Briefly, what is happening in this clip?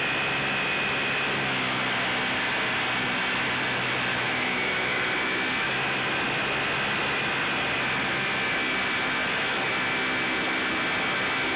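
HobbyZone Super Cub RC plane heard from its onboard camera in flight: the electric motor and propeller give a loud, steady high whine over a rushing noise.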